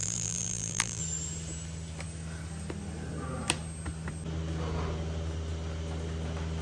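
Steady low hum of milking-parlour machinery, with two sharp clicks of switches being flipped on the control boxes, about a second in and near four seconds in. The hum grows a little stronger about four and a half seconds in.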